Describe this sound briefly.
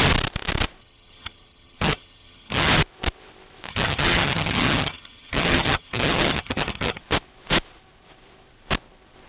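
Static from an analog FPV video receiver's audio channel.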